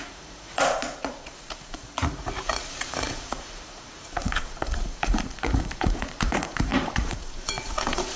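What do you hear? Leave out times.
A few sharp taps on a glass bowl.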